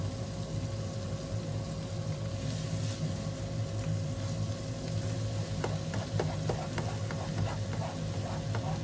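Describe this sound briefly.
Cabbage, komatsuna and egg sizzling in a non-stick frying pan while being stirred, a steady frying hiss over a faint steady hum.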